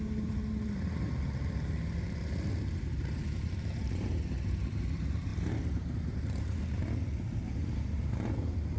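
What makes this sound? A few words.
motorcycle engine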